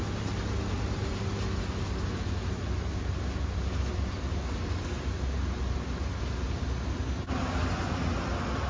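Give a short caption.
Bus engine and road noise heard from inside a moving MSRTC state-transport bus: a steady, loud low drone with road rumble.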